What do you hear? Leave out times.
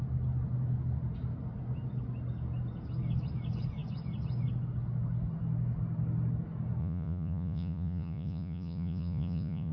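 Steady low mechanical hum, like a motor or distant traffic.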